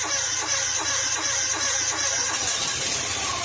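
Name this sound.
engine starter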